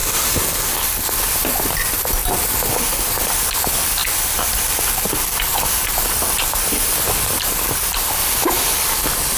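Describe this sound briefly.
Marinated pork chops sizzling on a tabletop grill pan, a steady hiss with many sharp clicks and taps of utensils on plates and grill.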